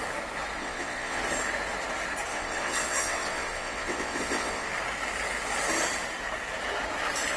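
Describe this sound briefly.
A train rolling past with its wheels squealing and screeching against the rails.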